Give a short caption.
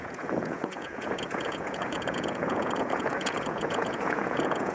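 Mountain bike descending a rocky dirt singletrack: a continuous rush of tyre noise over loose stones, with the bike rattling and knocking many times as it rolls over rocks.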